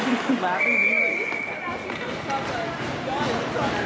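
Spectators talking close by in an ice rink, with one steady, about one-second whistle blast just under a second in: a referee's whistle stopping play.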